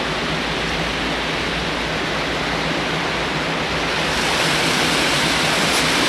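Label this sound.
flowing water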